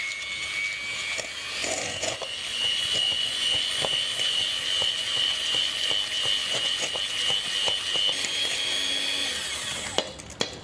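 Handheld electric mixer beating egg yolks and sugar in a stainless steel bowl. It makes a steady motor whine that steps up in pitch about one and a half seconds in, with light ticks of the beaters against the bowl, and stops shortly before the end.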